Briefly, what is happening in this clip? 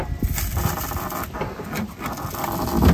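Irregular knocks, taps and rustling as hands work along the underside of a travel trailer's frame and underbelly.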